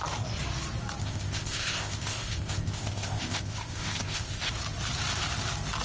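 Hands crumbling and squeezing lumps of gritty, cement-like sand in water: a run of small irregular crunches and crackles as the grains break apart, over a low steady hum.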